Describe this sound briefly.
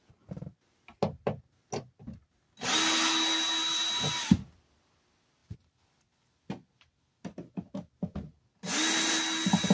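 Cordless drill-driver backing screws out of a TV's plastic back cover.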